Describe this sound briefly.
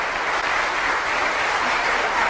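Church congregation applauding steadily for a long stretch.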